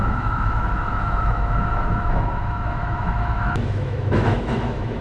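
Kintetsu Hinotori electric train running at speed, heard from inside the car: a steady low rumble with a steady high whine over it that cuts off suddenly a little over two thirds of the way in.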